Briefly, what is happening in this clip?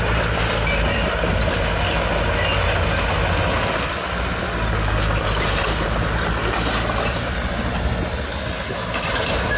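Bulldozer's diesel engine running steadily, with scattered sharp clanks and knocks over it.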